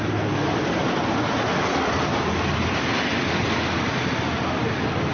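Street traffic on wet asphalt: a steady hiss of tyres on the wet road, swelling as a vehicle passes about two seconds in.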